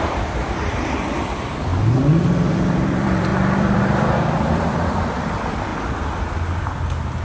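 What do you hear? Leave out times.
Road traffic passing.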